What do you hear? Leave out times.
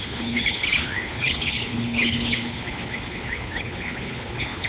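Several East African savanna birds calling.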